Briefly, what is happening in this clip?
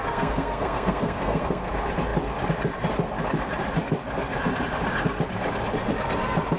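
Passenger train running along the track, heard from beside the coaches: a steady rumble of wheels on rail with continuous clickety-clack.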